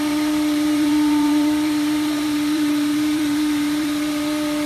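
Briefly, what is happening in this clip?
Steady machine hiss.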